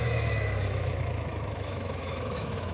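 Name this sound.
tractor engine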